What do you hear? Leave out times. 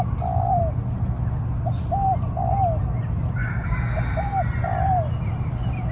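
Morning birdsong.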